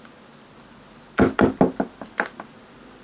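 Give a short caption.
A spatula knocking and tapping against the rim of a glass bowl and a stainless steel cake ring while mousse is scooped in.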